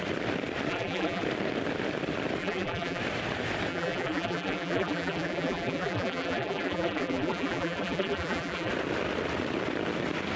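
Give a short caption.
Heavy rain pouring down, a loud, steady hiss of downpour.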